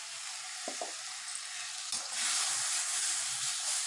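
Onions and freshly added ground masala sizzling in hot oil in a steel kadhai while a metal spatula stirs them, scraping and knocking sharply against the pan a few times. The sizzle grows louder about halfway through.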